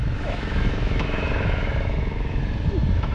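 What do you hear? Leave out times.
Fishing boat's engine running steadily with a low rumble.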